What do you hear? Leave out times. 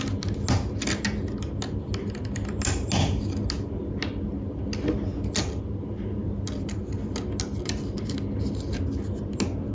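Plastic LEGO bricks clicking and tapping as they are handled and pressed together by hand: scattered sharp clicks.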